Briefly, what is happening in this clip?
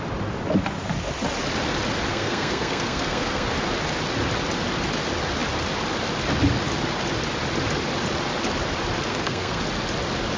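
Heavy rain falling steadily on the sea and the boat's deck.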